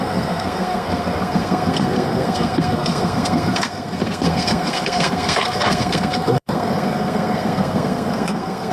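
Small fishing boat's engine idling steadily, with a few light clicks from gear being handled. The sound drops out for an instant about six and a half seconds in.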